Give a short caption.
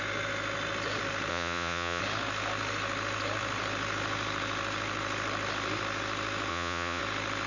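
Yanmar 4TNV98 four-cylinder diesel engine of a 35 kVA silent generator set running steadily at its normal governed speed.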